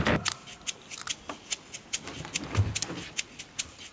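Light, sharp ticking at a fairly steady pace of about four ticks a second.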